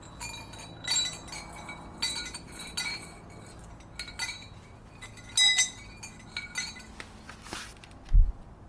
Soundscapes > Urban
Small metal tubes shuffled around on a concrete floor. Recorded with a Zoom h1n.